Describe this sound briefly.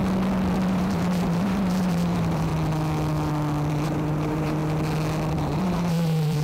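Open-cockpit sports racing car's engine at racing speed, heard from the cockpit.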